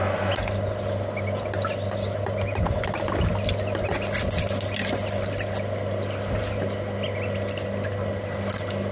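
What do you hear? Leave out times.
Ducklings splashing and paddling in a shallow plastic tray of water.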